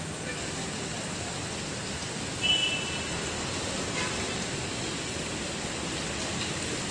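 Steady rushing noise of an approaching thunderstorm, with a short high-pitched tone about two and a half seconds in.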